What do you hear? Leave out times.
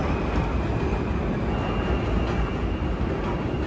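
New York subway train pulling out of the station and running away along elevated track, the rumble of its wheels on the rails fading slowly as it recedes.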